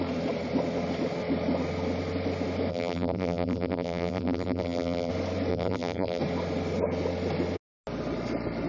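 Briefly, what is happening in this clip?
Sailboat's outboard motor running steadily.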